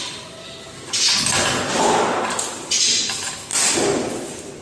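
Blue PVC electrical insulation tape being pulled off its roll and wound around a bundle of wires, in about four pulls that each start sharply and fade over a second or so. A sharp click about three-quarters of the way through.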